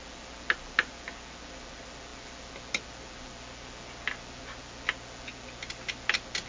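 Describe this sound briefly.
Irregular light clicks and taps of a stick prodding at the wires and parts inside a vacuum-tube amplifier chassis.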